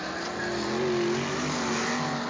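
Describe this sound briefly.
Dirt modified race cars running hard around a clay oval, several engines revving up and falling off through the turns.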